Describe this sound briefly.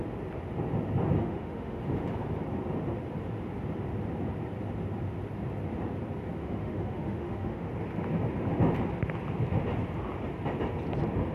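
Cabin noise of a Taiwan Railways EMU900 electric multiple unit rolling into a station: a steady low rumble of wheels on rail.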